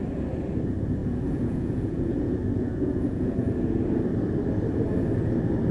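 Motorcycle running at low speed in dense street traffic, heard through a helmet-mounted camera: a steady low drone of engine and surrounding traffic that grows slightly louder.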